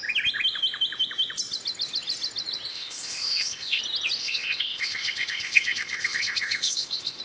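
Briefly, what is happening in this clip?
Small songbirds chirping and singing in fast high trills, several voices overlapping with only brief pauses.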